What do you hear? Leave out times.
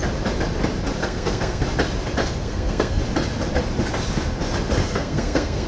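Freight train wagons (boxcars, refrigerator cars and open gondolas) rolling past at speed, their wheels clicking over the rail joints in a steady clatter over a continuous rolling rumble.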